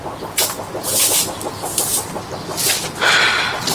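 Chickens clucking faintly a few times, in short separate bursts.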